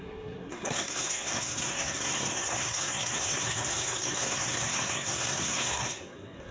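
Wire-feed welding arc crackling and sputtering for about five seconds as it welds steel chain links, starting about half a second in and cutting off near the end, with a steady low hum beneath it.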